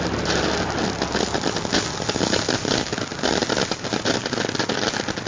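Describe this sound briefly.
Ground fountain firework spraying sparks: a steady hissing crackle packed with rapid little pops.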